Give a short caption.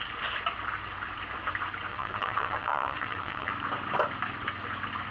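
Wood fire burning in a rocket stove.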